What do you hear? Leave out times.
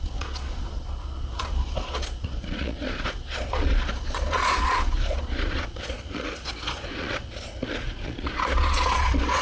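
Close-miked biting and chewing of dry, flaky freezer frost.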